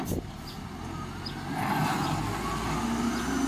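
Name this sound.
wheel loader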